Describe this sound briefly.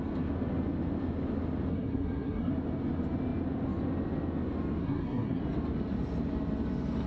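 Ponsse Buffalo forwarder's diesel engine running steadily.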